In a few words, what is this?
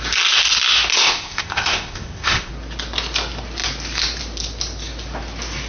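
plastic packaging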